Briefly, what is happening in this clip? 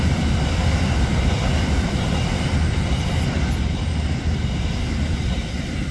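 Grain train hopper wagons rolling past on steel rails.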